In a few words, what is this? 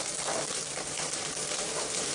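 steak sizzling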